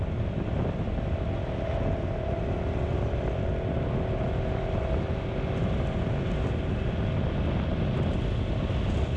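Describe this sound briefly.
Steady, loud travel noise of a moving vehicle: a deep, even rumble.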